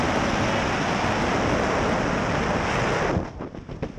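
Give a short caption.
Wind buffeting the microphone of an arm-held action camera during a tandem parachute descent under an open canopy.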